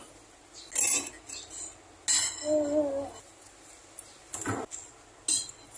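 Metal spoon clinking against a ceramic noodle bowl, about five sharp clinks spaced over a few seconds.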